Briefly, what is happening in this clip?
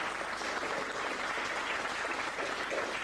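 Audience applauding, a roomful of people clapping steadily.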